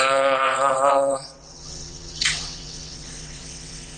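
A man's voice holding one drawn-out note for about a second and a half, then cutting off. The steady low hum of a public-address microphone follows, with a single sharp click about two and a half seconds in, as the microphone is handled.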